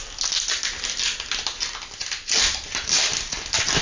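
Foil wrapper of an Upper Deck Trilogy hockey card pack crinkling as it is handled and torn open, with a few louder crackles in the second half.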